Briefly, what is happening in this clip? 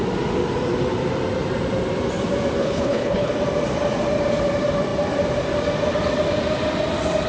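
Kawasaki C751B electric multiple unit running through the station without stopping, over a steady rumble of wheels on rail. Its traction motors give a whine that rises steadily in pitch as the train gathers speed.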